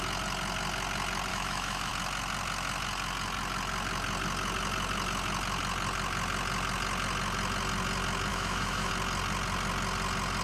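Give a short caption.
A 6.0 Power Stroke V8 diesel idling steadily.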